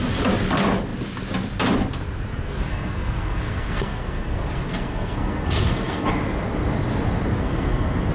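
Steady mechanical hum in a body shop, with a series of knocks and clunks from handling, the loudest about a second and one and a half seconds in and two more about five and a half seconds in.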